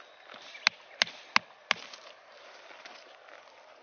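Hammer striking a steel chisel set on a geode, four sharp blows about a third of a second apart, splitting the geode open.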